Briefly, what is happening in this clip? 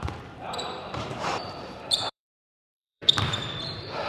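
A basketball dribbled and bounced on a hardwood gym floor, with repeated thuds of ball and feet and short high sneaker squeaks, echoing in a large hall.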